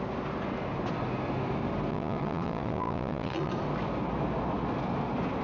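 Steady mechanical hum of a petrol station forecourt, with a few faint clicks.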